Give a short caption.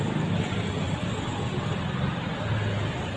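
Road traffic.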